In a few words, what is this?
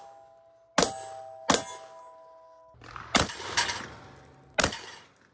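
shotgun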